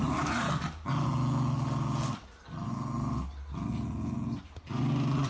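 Small curly-coated dog growling in about five long, low growls of roughly a second each with short breaths between, while holding a tennis ball in its mouth. A playful growl at bath time, which the owner treats as a game.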